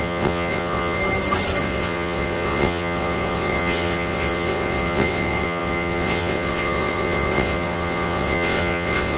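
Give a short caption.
Label printing press running: a steady mechanical hum with a constant high whine.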